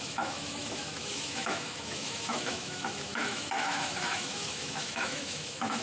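Browned onions with ginger and garlic sizzling in hot oil in a kadhai, stirred with a metal slotted spatula that scrapes and clicks against the pan about once a second. One sharper clack comes a little past halfway.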